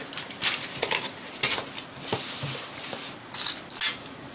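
Cardboard box inserts and plastic bags being handled during unpacking: a few short rustles, then one sharp knock near the end.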